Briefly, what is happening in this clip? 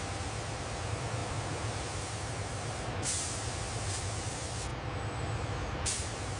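Steady hiss of spray guns applying primer over a low machine rumble.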